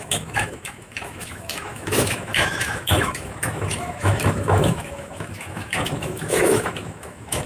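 Wet, irregular eating sounds: fingers squishing and mixing soft khichuri on plates, with mouth smacks and chewing, and scattered small clicks.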